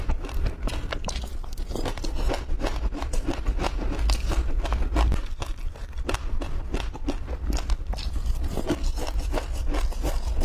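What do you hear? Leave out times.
Close-miked crunching of sesame seeds being chewed, a dense, continuous run of small crackles and clicks over a steady low rumble, with a metal spoon scraping and scooping through the seeds in a glass dish.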